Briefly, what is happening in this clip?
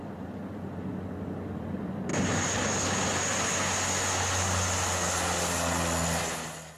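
Twin-engine turboprop airliner's engines and propellers running at high power.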